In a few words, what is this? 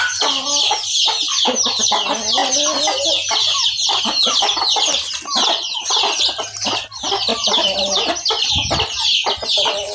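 chicken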